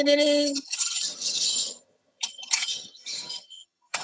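A timer alarm sounding a loud, steady, low buzzing tone that cuts off suddenly under a second in, followed by faint scattered clatter and rattling.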